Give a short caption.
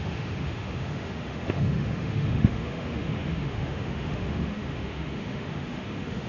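Thunderstorm.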